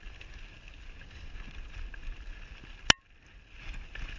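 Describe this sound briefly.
Mountain bike rolling down a rough stony gravel track: tyre noise and frame and drivetrain rattle over the stones, with wind buffeting the microphone.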